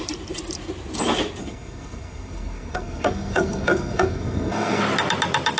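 Small hammer tapping a .45 ACP brass cartridge case used as a punch on the wooden cross wedge in an axe head: four separate taps, then quick even light taps at about seven a second near the end. Before that, a brief clink of loose brass cartridge cases.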